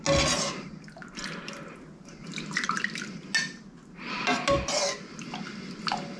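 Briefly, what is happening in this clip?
Miso soup being ladled from a stainless saucepan into a bowl: liquid pouring and dripping, with the metal ladle clinking against the pot several times.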